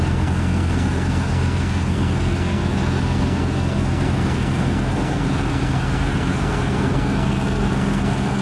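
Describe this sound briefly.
Diesel engines of two single-drum road rollers, a HAMM 3410 and a Sakai, running steadily while compacting a gravel road base: a loud, even low hum, with a higher tone that comes and goes.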